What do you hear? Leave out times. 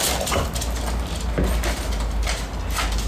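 Scattered light clicks and rustles as a card and a folded paper are handled and slipped into a fanny pack.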